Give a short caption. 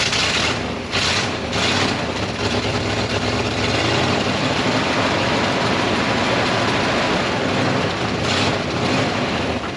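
Dodge W300 dump truck's carbureted gasoline engine running, just after a clog and stuck float were cleared from its carburetor.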